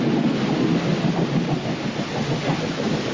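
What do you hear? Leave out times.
A river-rapids raft climbing the ride's conveyor lift ramp.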